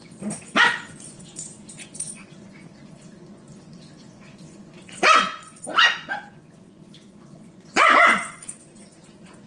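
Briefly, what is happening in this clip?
Small dogs, a chihuahua puppy among them, barking in short, sharp barks while play-fighting.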